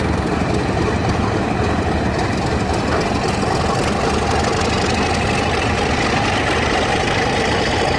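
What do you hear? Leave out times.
Diesel engine of a yellow on-track maintenance machine running as it moves off along the line.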